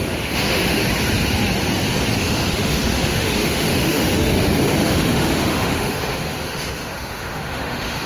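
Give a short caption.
Black Sea surf breaking on the shore in a steady rush, mixed with wind buffeting the microphone.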